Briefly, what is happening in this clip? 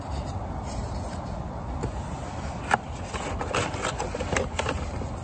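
Cardboard burning in a stainless steel double-wall biomass camping stove: a steady low rushing with scattered crackles.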